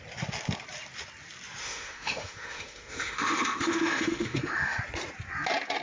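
Wooden stick stirring thick ragi kali (finger millet dough) in a metal pot, with a few sharp knocks of the stick against the pot. A farm animal calls briefly near the middle.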